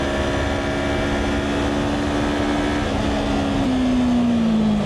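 Motorcycle engine running with wind and road rush. Its note holds steady, steps down twice, then slides lower over the last second or so as the bike slows.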